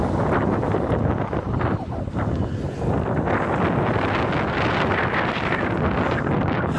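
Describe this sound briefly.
Wind buffeting a phone's microphone while riding at speed.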